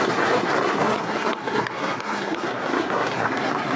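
A large audience applauding steadily, a dense mass of hand claps.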